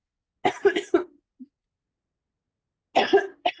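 A woman coughing in two short fits of a few quick coughs each, about a second in and again near the end.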